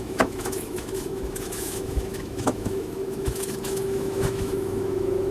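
A few light clicks and knocks as a phone charger and wired headset are set down on a table, over a steady low hum.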